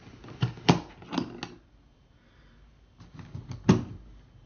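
Metal draw latches on a plastic toolbox being flipped open, making a few sharp clicks in the first second and a half. The plastic lid is then lifted, with small rattles and one more sharp clack near the end.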